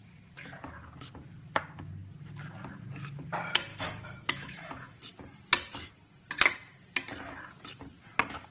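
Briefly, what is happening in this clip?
A spoon stirring and scraping thick spinach puree and masala around a pan: a continuous rasping scrape.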